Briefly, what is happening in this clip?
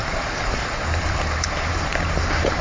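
Floodwater flowing across a road and through flooded fields, a steady rushing wash.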